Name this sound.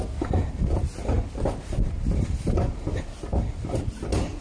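footsteps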